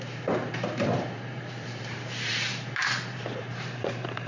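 A few scattered knocks and bumps of kitchen handling, a ladle and pot being moved about with the camera, over a steady low hum.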